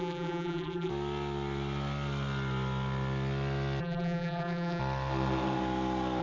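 Side-by-side UTV engine running at a steady speed while towing a crated snowmobile through snow, its pitch shifting slightly about four and a half seconds in.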